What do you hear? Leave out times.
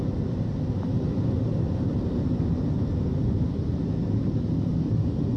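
Steady road noise of a car driving at speed on the highway, heard from inside the cabin: an even low rumble of tyres and engine.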